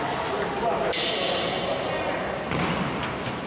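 Table tennis ball knocks against paddle and table during a rally, two sharp hits about two seconds apart, with a brief hissing noise just after the first. Voices murmur throughout, in a large hall.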